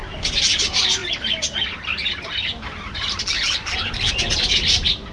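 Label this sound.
budgie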